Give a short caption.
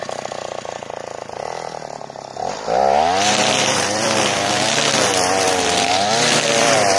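Alpina Star 55DP petrol brushcutter's two-stroke engine at high revs, its pitch rising and falling as the 3 mm square trimmer line cuts through tall grass with dense ticking.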